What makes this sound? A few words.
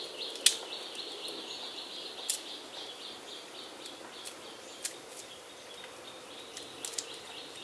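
outdoor ambience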